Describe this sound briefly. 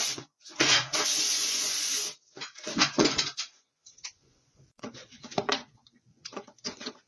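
Compressed-air blow gun hissing in long blasts as it blows out the inside of a car tire on a spreader stand.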